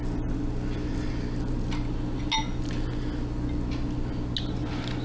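A steady electrical hum, with a few faint clicks and a light clink about two and a half seconds in, from fingers handling snow crab meat and dipping it into a glass bowl of sauce.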